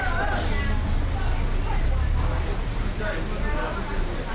Xinyi Rd., Xizhi Dist., New Taipei City - Traditional markets
New Taipei City, Taiwan, 4 November 2012, ~07:00